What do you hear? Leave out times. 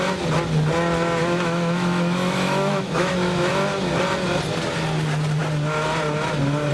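Rally car engines run hard at high revs, the engine note dropping and climbing back several times as the drivers lift off and accelerate again through the bends, with tyre noise on the snowy surface.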